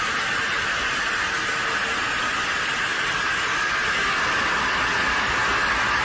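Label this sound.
hiss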